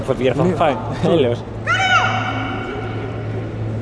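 Shouting voices: a few short calls, then one long drawn-out shout about two seconds in, over a steady low hum.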